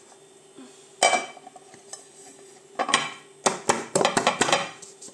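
Dishes and metal utensils clattering and clinking: one sharp knock about a second in, then a quick run of clinks and knocks in the second half.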